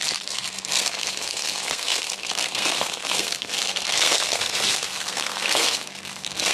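Crinkling and rustling of packaged clothing being handled, a dense crackle with many small clicks throughout.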